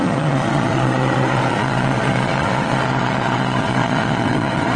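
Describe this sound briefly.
Pickup truck's engine running hard under load as it pushes through deep mud, revs held high with a slowly rising pitch.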